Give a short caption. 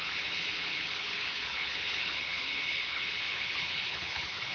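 Model trains running on a layout: a steady whirring rumble of motors and wheels on the rails, with a thin high whine.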